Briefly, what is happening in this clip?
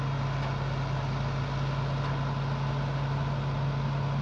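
Tractor-driven rice thresher running steadily: the tractor's diesel engine turning the threshing drum, with a constant low hum that does not change.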